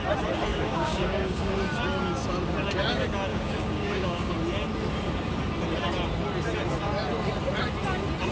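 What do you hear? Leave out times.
Inside a stationary R32 subway car: indistinct passenger chatter over a steady low hum from the train.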